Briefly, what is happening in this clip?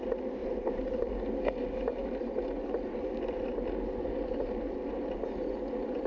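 Steady, muffled riding noise of a bike rolling along a paved road: tyre and wind rumble, mostly low and dull.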